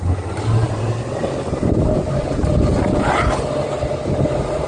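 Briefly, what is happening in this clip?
Golf cart driving along.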